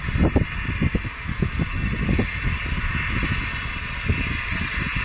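Steady hiss and distant running of the Hudswell Clarke 0-4-0 steam locomotive 'Waleswood' as it approaches with its passenger train, under gusty, uneven rumbling from wind on the microphone.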